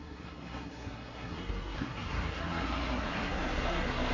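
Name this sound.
bus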